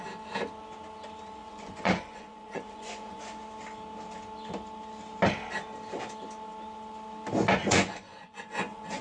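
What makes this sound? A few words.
metal tools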